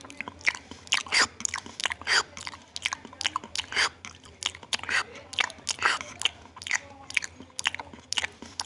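Close-up chewing of a macaque eating rice and stir-fried water spinach (oseng kangkung): irregular mouth smacks and crunches, about two a second.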